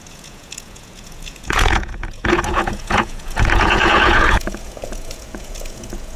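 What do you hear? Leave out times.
Water noise heard through an underwater camera during a spearfishing dive: repeated bursts of rushing, bubbling water.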